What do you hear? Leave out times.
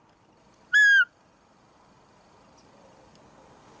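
Roe deer call imitating a doe's high-pitched peep (fiep), used to draw a rutting buck.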